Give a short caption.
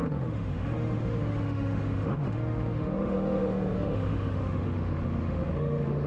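2018 Yamaha R1's crossplane inline-four running through an Akrapovic Evolution exhaust while riding.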